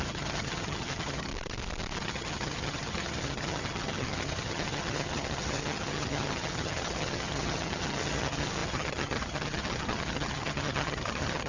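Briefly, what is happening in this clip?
Open-cockpit Breezy homebuilt plane in flight: its pusher piston engine and propeller running steadily under heavy wind rush on the microphone, loud throughout.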